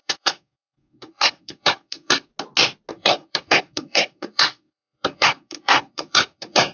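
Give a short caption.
Small magnetic balls clicking sharply as they snap together, in quick runs of four to six clicks, with soft rustling of the balls between the runs.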